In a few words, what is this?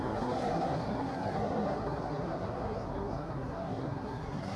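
wind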